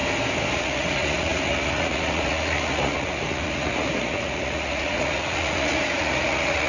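Fishing boat's engine running steadily: an even drone with a low hum that does not change.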